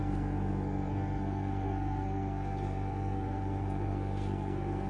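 Motorboat engine running steadily, a constant hum with no change in speed.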